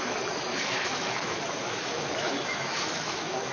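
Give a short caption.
Insects calling in a steady, high-pitched drone, with a few faint clicks over it.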